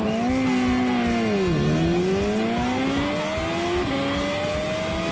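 Drag-racing motorcycle engine held at steady revs on the start line, then launching. The revs sag as the drive takes up, then climb steadily, dropping sharply at an upshift about three and a half seconds in and again at a second upshift near the end.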